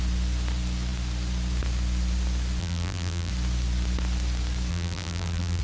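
Background noise of an old film soundtrack between narration: a steady low hum under an even hiss, with a few faint clicks.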